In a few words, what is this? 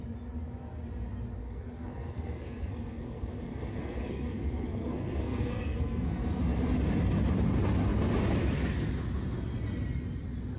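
freight train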